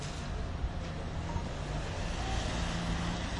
syracuse, street talk, armory square
NY, USA